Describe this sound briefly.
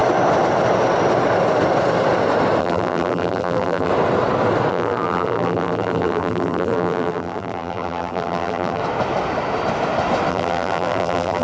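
Keio Line electric trains running past on the tracks. A whining tone falls as the first train goes by.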